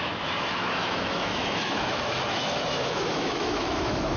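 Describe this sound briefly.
Boeing 787 jet engines on landing approach, passing close overhead.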